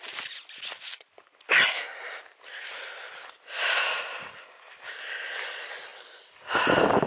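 A person breathing hard, with loud breaths in and out about once a second, close to the microphone. This is the breathing of a hiker short of breath while walking up a rising path.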